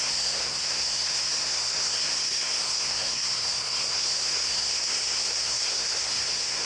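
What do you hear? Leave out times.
Steady rush of running water.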